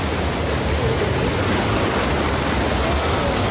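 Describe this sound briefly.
Rushing, churning water in a river rapids ride channel, a steady noise heard from the ride boat.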